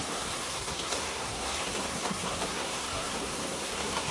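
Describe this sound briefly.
Steady rain: an even hiss with a few faint scattered drop ticks.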